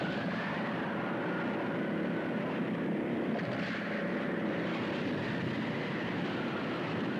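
Storm at sea from a film soundtrack, wind and heavy waves: a loud, steady rushing noise with a faint high tone that slowly wavers up and down.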